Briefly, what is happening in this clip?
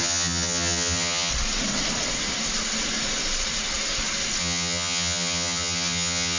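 Water running in the bathroom plumbing with a steady hiss.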